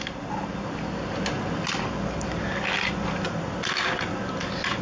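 Die-cast toy cars being handled and pushed across a hard glossy surface: a few scattered light clicks and short scrapes.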